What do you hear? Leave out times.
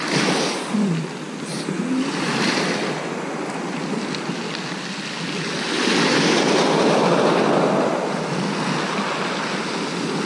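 Sea waves breaking on a shingle beach.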